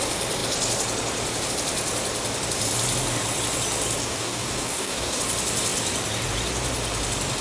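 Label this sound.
engine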